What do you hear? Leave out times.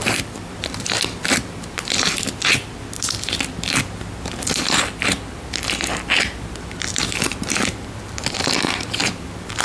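White slime with blue pieces being poked and stirred in a plastic jar with a plastic spatula: irregular sticky crackles and small pops.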